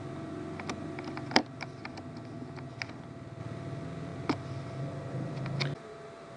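Scattered light clicks over a faint low hum, which cuts off about six seconds in; the loudest click comes about one and a half seconds in.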